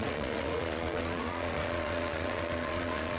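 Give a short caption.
1967 Pontiac GTO's V8 running hard through a burnout on the drag strip, a steady loud engine noise with the rear tyres spinning, mixed with the other muscle car's engine idling in the next lane.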